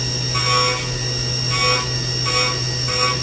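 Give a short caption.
Haas CNC mill cutting 12L14 steel with a solid carbide helical end mill: a steady spindle hum and a high whine, with a ringing cutting tone each time the cutter bites into the steel.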